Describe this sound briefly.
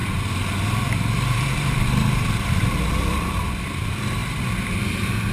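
Quad bike (ATV) engine running through a shallow river, its pitch rising and falling with the throttle, over the rush and splash of water thrown up by the wheels.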